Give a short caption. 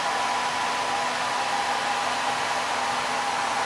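Handheld hair dryer running steadily, a constant rush of air with a steady motor whine.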